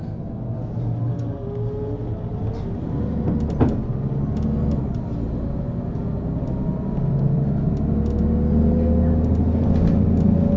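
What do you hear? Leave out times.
Mercedes-Benz O 530 G Citaro articulated bus pulling away and accelerating.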